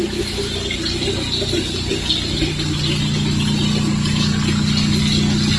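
Water spraying from nozzles on an overhead pipe and splashing steadily into concrete catfish hatchery tanks, with a low steady hum underneath.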